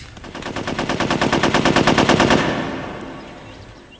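A rapid, evenly spaced rattle of sharp beats, about ten a second, that swells up over two seconds and then fades away.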